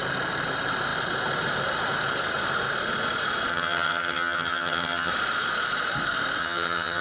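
Radio-controlled model Saurer army dump truck running, a steady engine-like drone with a constant high whine.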